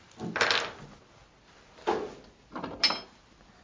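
A drawer sliding open and shut in three short bursts of scraping and knocking. The last, about three seconds in, ends in a sharp metallic clink as a metal leather hole punch is picked up.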